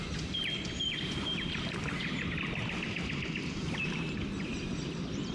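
A small songbird singing a few high notes and then a rapid trill, over a steady low outdoor background rumble. A brief rushing noise comes in just after the start and again near the end.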